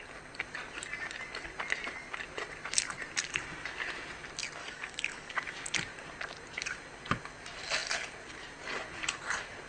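Close-miked chewing of a fried aloo samosa, its crisp pastry crunching with many irregular crackling clicks.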